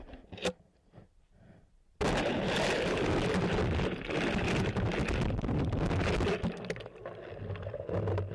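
Camera going down through a hole in the ice into the water: a few faint knocks, then about two seconds in a sudden, loud, muffled rush of water sloshing against the camera housing, which eases off over the last couple of seconds.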